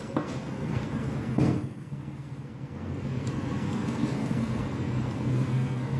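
Two sharp clicks from pliers working a wire, the second louder, then a steady low motor hum that sets in a little after halfway.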